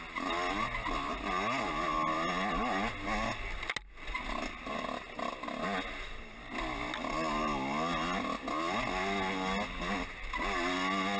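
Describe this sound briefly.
Dirt bike engine heard from on the bike, revving up and down again and again as the rider opens and closes the throttle along a tight trail.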